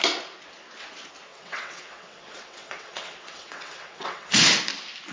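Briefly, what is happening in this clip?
KalibrGun Cricket II .22 PCP bullpup air rifle.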